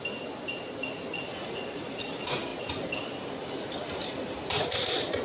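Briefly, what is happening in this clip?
Scattered clicks of a computer mouse and keyboard at irregular intervals, some in quick clusters of two or three, over a low room hiss.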